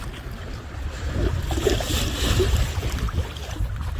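Water washing and lapping along a sailboat's hull under headsail alone, with no engine running, and wind rumbling on the microphone. The water's hiss swells briefly about two seconds in.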